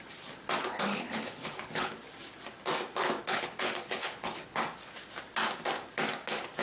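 A deck of tarot cards being shuffled by hand, the cards snapping and slapping against each other in quick, irregular clicks, a few each second.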